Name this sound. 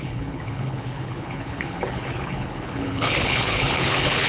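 simmering stew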